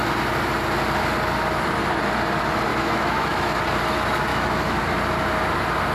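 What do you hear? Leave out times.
Diesel engines of two Hitachi demolition excavators, a ZX 350-3 high-reach and a ZX 225 USR, running steadily under load, with a few sharp knocks and crunches of concrete being broken and handled.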